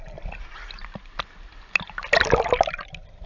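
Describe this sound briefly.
Sea water sloshing and splashing around a camera held at the surface of the water.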